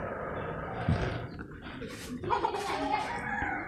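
A chicken calling and clucking, once near the start and again in a longer run over the second half.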